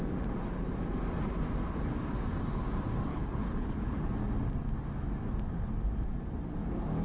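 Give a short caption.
Car engine heard from inside the cabin on a race track, accelerating hard several times with its pitch climbing, broken by short dips where gears change.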